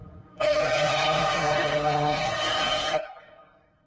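Van horn sounding one long, steady blast of about two and a half seconds that cuts off abruptly, a mobile fish shop's call to bring villagers out to buy.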